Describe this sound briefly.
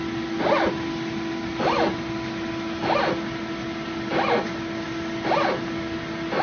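Motorized scanning stage stepping a needle hydrophone through an ultrasound transducer's field.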